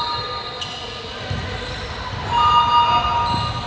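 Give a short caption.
Basketball game sounds on a wooden hardwood court.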